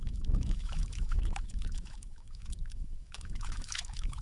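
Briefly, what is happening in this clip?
Hands sloshing and digging in shallow muddy water, with scattered splashes and squelches, over a heavy low rumble of wind on the microphone.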